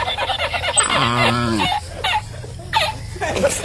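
People laughing and talking in snatches, with one drawn-out voiced sound lasting just under a second, about a second in.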